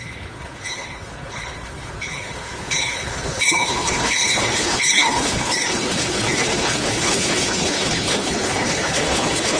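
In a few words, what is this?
freight train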